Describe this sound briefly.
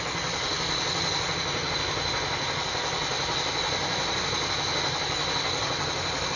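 Water pump motor running steadily, with a constant high whine over it.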